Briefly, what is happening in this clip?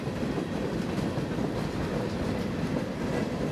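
Freight cars of a mixed freight train (tank cars, autoracks, centerbeam flatcars) rolling past close by, with a steady noise of steel wheels running on the rails.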